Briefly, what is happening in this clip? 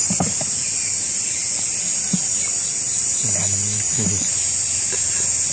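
A steady, high-pitched chorus of insects trilling in the grass.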